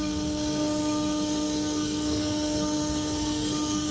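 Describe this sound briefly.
OMNITECH Mate CNC router spindle running and cutting a wooden panel: a loud, steady hum holding one pitch, with evenly spaced overtones over a rushing noise.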